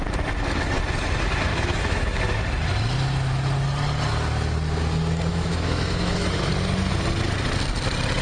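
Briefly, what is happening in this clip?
Vehicle driving on a road: steady engine and road rumble.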